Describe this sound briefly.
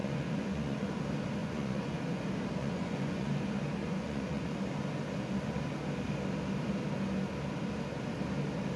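Vintage side-button electric hand dryer running: a steady hum from its fan motor over the rush of blown air, unchanging throughout.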